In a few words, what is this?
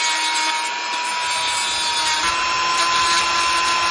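rotary tool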